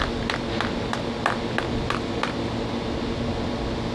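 A man clapping his hands in a steady rhythm, about three claps a second, eight claps in all, stopping about two and a half seconds in, over a steady low hum.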